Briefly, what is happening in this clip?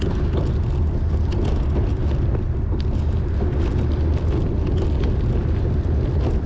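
Steady wind rushing over the microphone of a camera riding along on a cyclocross bike, with scattered clicks and rattles from the bike over bumpy ground.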